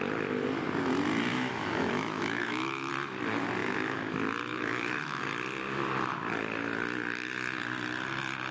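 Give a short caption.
Several motocross dirt bikes racing, their engines revving up and down in pitch as riders accelerate and shift, the engine notes overlapping.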